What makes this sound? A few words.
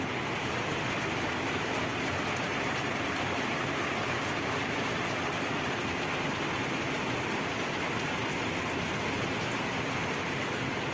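rain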